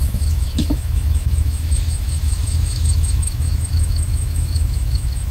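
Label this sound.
insect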